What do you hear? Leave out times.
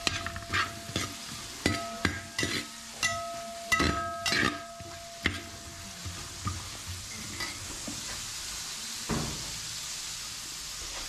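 Diced carrots sizzling in hot ghee in a wide aluminium pan, with a slotted metal spatula scraping and knocking against the pan as they are stirred.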